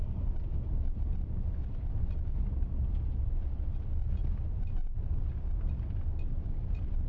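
A truck driving on a snow-covered road, heard from inside the cab: a steady low rumble of engine and tyres on snow, with a few light ticks now and then.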